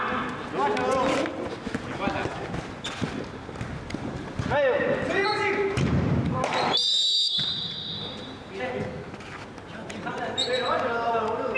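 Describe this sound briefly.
Indoor five-a-side football play: players shouting.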